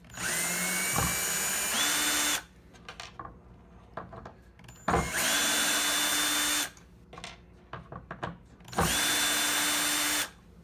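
Ryobi cordless drill backing Phillips screws out of a kitchen cabinet door hinge in three short runs, each a steady motor-and-gear whine; the first steps up in pitch partway through. A sharp click comes just before the second run, and small clicks of handling fall in the gaps.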